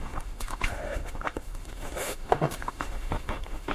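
Close-miked eating of braised lamb rib meat: biting and chewing, heard as a run of irregular sharp mouth clicks and short crackles.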